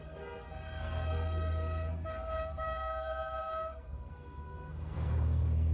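Car horns on passing Mini cars toot a few short times, then one horn is held for about three seconds over the low rumble of car engines. Near the end the engine sound swells as a car drives past.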